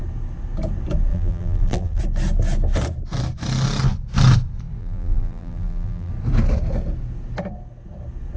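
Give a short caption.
Cordless impact driver driving inch-and-a-quarter screws into the wooden sides of a boat-seat pedestal, in several runs of fast rattling hammering, one screw after another.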